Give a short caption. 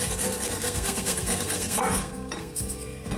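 A potato being grated on a metal box grater: quick, rhythmic rasping strokes.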